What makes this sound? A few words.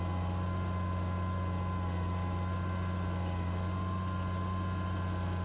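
tractor engine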